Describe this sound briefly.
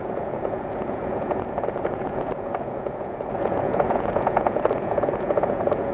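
A 1987 Ford Ranger's 2.9 L Cologne V6 running with road noise, heard from inside the cab while driving.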